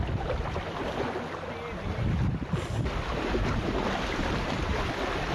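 Wind buffeting the microphone over water rushing and slapping along the hull of a Goat Island Skiff sailing dinghy moving under sail through small ocean waves.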